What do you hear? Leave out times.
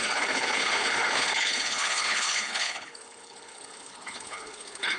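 Wood lathe with a gouge cutting a spinning resin-and-burl hybrid orb, a loud rough scraping.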